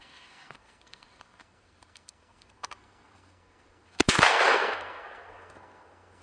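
A single rifle shot from an AK-74 firing 5.45x39 at a steel frying pan: one sharp crack about four seconds in, followed by a long echo that fades over about two seconds. A few faint clicks come before it.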